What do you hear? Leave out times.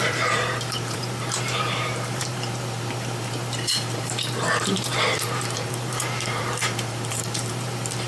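Person chewing cheese, with scattered soft mouth clicks and smacks and a few brief louder bursts, over a steady low hum.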